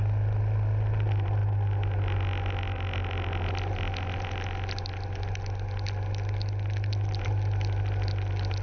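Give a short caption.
Yamaha SR400's air-cooled single-cylinder four-stroke engine running steadily under way, recorded on a bike-mounted camera in heavy rain.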